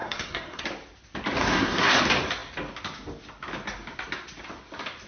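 Plastic dog food bag crinkling and crackling in irregular bursts as a piglet stuck head-first inside it moves and turns, loudest in a dense rustle about two seconds in.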